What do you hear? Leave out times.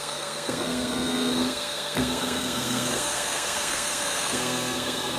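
Stepper motors of a Hypercube Evolution 3D printer jogging the belt-driven X gantry back and forth.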